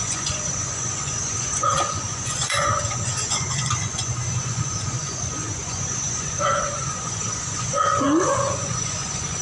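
Chickens clucking a few times in short calls, the last with a short rising note, and one sharp click about two and a half seconds in, over a faint steady high tone.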